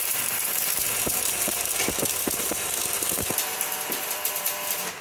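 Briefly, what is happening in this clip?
Stick (arc) welding on steel: the electrode crackles and sizzles steadily.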